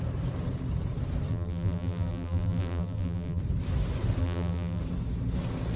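Heavy rain pelting the roof and windshield of a 2021 Mitsubishi Mirage, heard inside the cabin while driving, over a steady low drone of the engine and tires on the wet road.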